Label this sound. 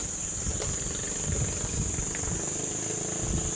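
insects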